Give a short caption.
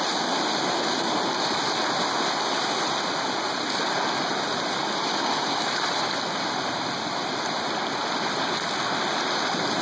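Ocean waves washing steadily, a continuous rushing noise that swells and eases slowly in loudness.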